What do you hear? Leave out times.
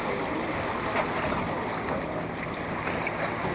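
Motorboat under way at speed: water rushing and splashing along the hull over a steady engine drone.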